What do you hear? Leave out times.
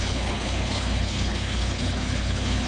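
A steady low motor hum with a slight pulsing, with faint voices in the background.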